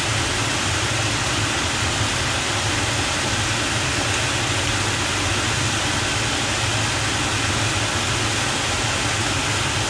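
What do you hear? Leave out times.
A kitchen fan running with a steady whirring and a low hum, over a wok of stir-fried noodles.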